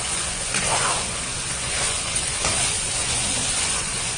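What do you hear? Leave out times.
Shredded chicken filling sizzling steadily in a frying pan while it is stirred with a spatula.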